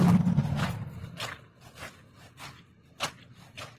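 Footsteps of a person in shoes walking on short turf grass, a steady stride of about one step every 0.6 seconds, after a louder rustling scuff at the start.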